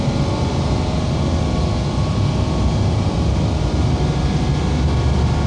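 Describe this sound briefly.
Machinery of a CNC stone-cutting bridge saw running, a low rumble with a steady hum.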